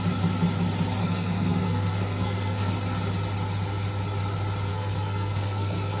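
Myford ML7 metal lathe running with a steady hum as the tool takes a light finishing cut on a turned shaft, close to finished size.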